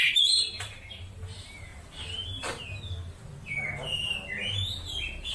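Female Oriental magpie-robin (kacer poci) calling, the call used to draw a male: a few loud, sharp whistled notes at the start, then a run of softer, varied chirps and whistles.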